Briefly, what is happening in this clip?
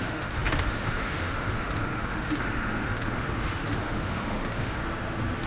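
About a dozen faint, irregular clicks of a computer mouse and keyboard.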